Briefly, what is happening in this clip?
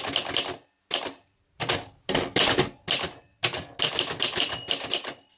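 Typing on a 1966 Singer Professional T-62 manual typewriter (a rebadged Royal Safari): runs of quick key strikes, each typebar clacking against the platen, broken by short pauses.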